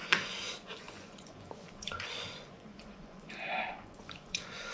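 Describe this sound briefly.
A person chewing kimchi noodles close to the microphone: a steady run of small wet mouth clicks and smacks, with a few longer, breathier eating sounds now and then.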